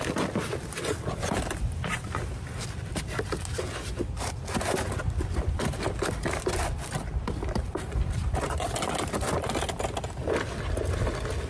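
Potting soil poured from a black plastic nursery pot into a planter and pressed down around a newly potted philodendron by gloved hands: irregular rustling, crumbling and patting, with a few sharper knocks, the loudest about a second in.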